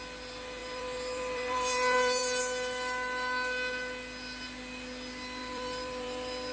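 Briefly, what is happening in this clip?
5-axis CNC router's HSD spindle cutting a wooden chair part.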